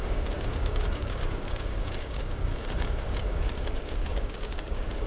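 Steady rumble of a moving vehicle with wind buffeting the action-camera microphone.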